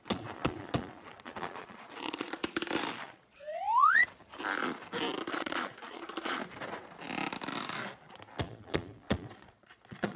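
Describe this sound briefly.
Slime and balloons being squeezed and handled.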